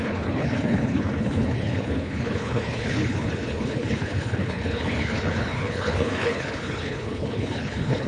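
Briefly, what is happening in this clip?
Double-stack intermodal freight cars rolling past at close range: a steady heavy rumble of steel wheels on rail, with a faint high squeal from the wheels at times.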